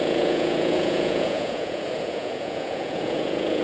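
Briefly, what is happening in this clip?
Indoor rental go-kart engine running, heard from a camera mounted on the kart, its pitch repeatedly rising and falling as it accelerates and eases off around the corners.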